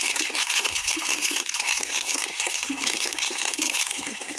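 Steady splashing, trickling water noise with a dense fine crackle throughout.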